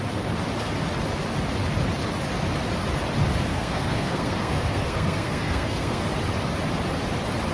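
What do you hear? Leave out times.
Steady rain falling on a corrugated roof, a dense, even hiss.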